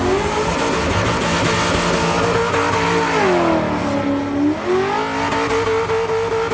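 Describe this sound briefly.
Holden Statesman burnout car held at high revs, its engine note wavering and dropping briefly several times, over the squeal and hiss of spinning rear tyres.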